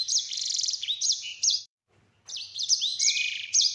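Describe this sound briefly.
Grey singing finch (the 'sanger') singing long, fast rolling phrases of high trills and slurred notes, in five bursts broken by short pauses.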